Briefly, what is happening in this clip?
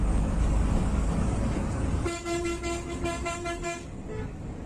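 Bus engine and road noise heard from inside the cabin.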